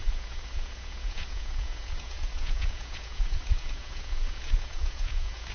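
Many light, irregular clicks from a computer mouse and keyboard, the sound of repeated Alt-click sampling and clicking strokes with Photoshop's clone stamp tool, over a low steady rumble.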